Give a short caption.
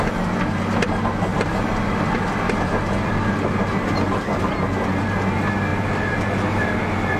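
Wheel loader's diesel engine running as the machine drives over rough dirt.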